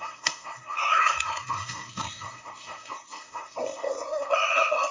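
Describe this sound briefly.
Chickens clucking and calling.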